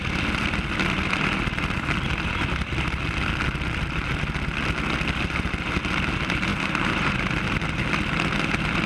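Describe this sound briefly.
Racing kart's single-cylinder engine running at steady speed under load, heard from on board.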